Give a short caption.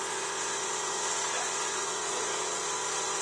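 Steady drone of a machine motor running continuously, a hum made of several constant tones with a hiss above it, never changing in level.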